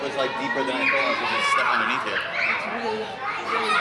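Children playing, with overlapping children's voices and chatter.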